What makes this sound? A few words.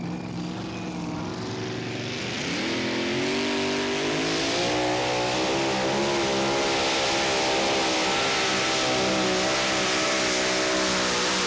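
truck engine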